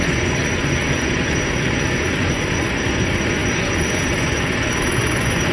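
A fire engine's engine and pump running steadily to supply the hose lines: a constant, loud mechanical drone that does not change.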